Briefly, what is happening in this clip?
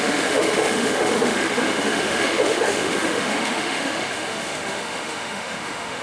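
Ex-Japanese 205-series electric commuter train passing close by.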